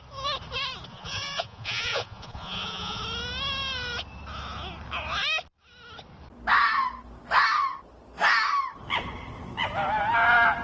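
Red fox calling: a quick run of short, high yelping calls, then a longer wavering scream-like call. After a short break about halfway through, more sharp yelps follow, and another long wavering call comes near the end.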